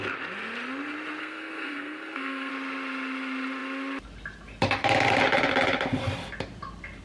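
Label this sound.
blender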